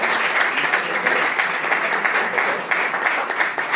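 Audience applauding, the clapping thinning out into scattered claps near the end.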